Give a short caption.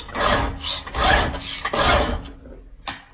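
Flat file rasping back and forth across a chainsaw chain's rakers (depth gauges) through a depth-gauge tool, in runs of quick strokes with a few short pauses: the rakers are being filed down because they sit too high.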